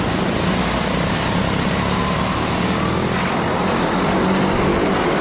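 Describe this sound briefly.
Pilatus PC-6 Porter's turboprop engine running steadily on the ground with the propeller turning: an even propeller and engine drone under a steady high turbine whine.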